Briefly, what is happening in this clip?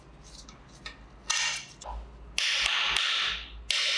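Steel gearbox gears and shafts of a Triumph Tiger Cub engine clicking and clinking as they are fitted by hand into the aluminium crankcase, with a few longer metal scrapes as parts slide into place.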